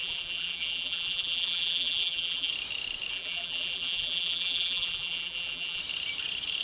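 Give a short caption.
Insects chirping in a steady chorus.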